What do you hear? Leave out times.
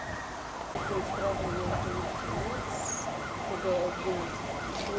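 Emergency vehicle siren.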